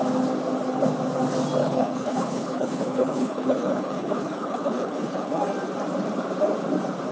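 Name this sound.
room noise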